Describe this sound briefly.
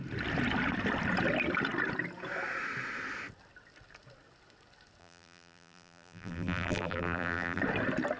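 Scuba diver breathing through a regulator underwater.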